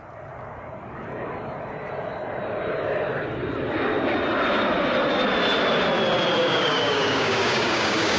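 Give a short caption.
Jet engines of a formation of Lockheed Martin F-35B Lightnings flying past overhead: a loud, rising jet noise with a high whine falling in pitch as they approach.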